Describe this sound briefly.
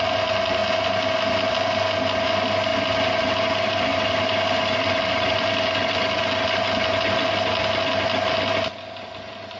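Metal lathe running while a ball turning attachment's cutter takes a cut on a spinning metal bar, turning it into a sphere: a steady whine over a low hum, with cutting noise.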